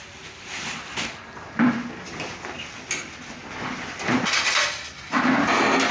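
Handling noises as a grey AC wet-service cover bag is lifted up a stepladder to a ceiling cassette unit: a sharp knock about one and a half seconds in, then bursts of rustling in the second half.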